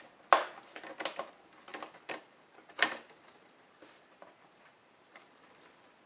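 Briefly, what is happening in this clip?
Plastic front bezel of an ASUS G71G laptop screen being pried off by hand: irregular sharp clicks and snaps as its clips let go, with knocks of the display assembly being handled on the work mat.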